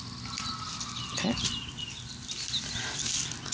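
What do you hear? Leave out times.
Small birds chirping again and again in the background, faint, with a few sharp clicks.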